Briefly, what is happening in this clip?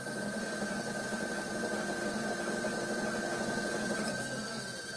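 Electric pottery wheel running with a steady whine while a trimming tool scrapes clay from the foot of an upturned plate spinning on it.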